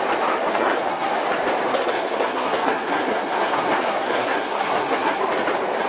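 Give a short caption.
Kyiv metro train running steadily, heard from inside the carriage: an even rolling noise of wheels on rail, with faint repeated clicks.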